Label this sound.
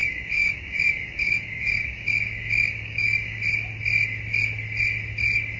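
cricket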